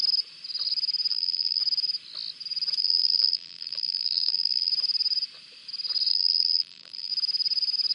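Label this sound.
animal call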